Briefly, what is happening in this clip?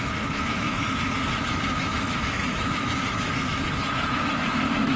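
Ride-on scale live steam locomotive hauling passenger cars along the track, giving a steady running rumble of wheels on rail.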